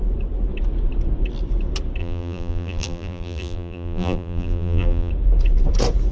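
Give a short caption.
A car driving slowly, heard from inside the cabin: a steady low rumble of engine and tyres.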